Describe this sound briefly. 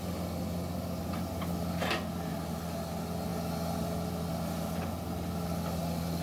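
Hitachi hydraulic excavator's diesel engine running steadily.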